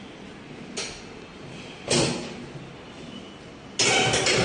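Sounds of a man bench-pressing a 100 kg barbell: a sharp, loud burst about two seconds in that fades quickly, and a longer, louder burst lasting about a second near the end, from the lifter's effort and the loaded bar.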